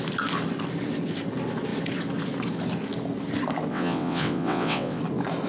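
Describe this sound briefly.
Close-miked eating sounds of two people chewing gobi paratha (cauliflower-stuffed flatbread) and tearing pieces from it, with scattered sharp mouth clicks and smacks over a low steady hum.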